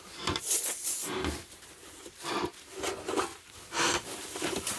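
A screwdriver tip and a paper towel scraping and rubbing dirt out of a groove in a plastic washing-machine control panel: an irregular series of short scraping strokes.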